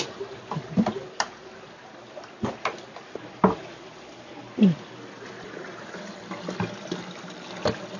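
Water trickling steadily, broken by scattered short splashes and knocks as a live carp is handled in the water of a tank and a plastic bucket.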